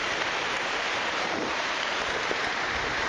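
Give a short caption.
Steady rushing of falling water in a cave shaft.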